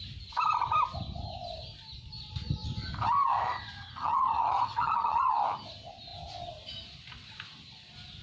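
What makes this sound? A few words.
zebra dove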